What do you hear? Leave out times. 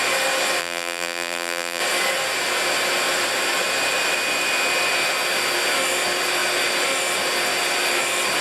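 Swiss-type CNC lathe turning a banjo tension shoe from round brass bar stock under a flood of cutting oil: a steady machine whir and hiss with faint high tones.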